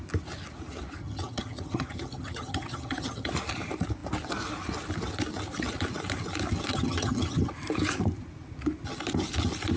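A spoon stirring thick slime in a plastic bowl: irregular wet clicks and scrapes, pausing briefly a little after eight seconds in, then a few louder clicks near the end.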